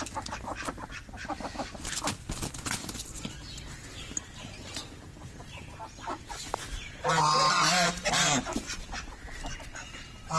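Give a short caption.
Domestic white geese honking.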